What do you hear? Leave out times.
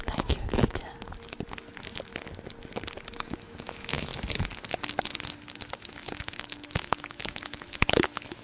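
Tape on a microphone being rubbed close up by fingers and a makeup brush.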